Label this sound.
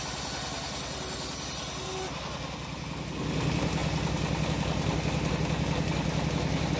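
bandsaw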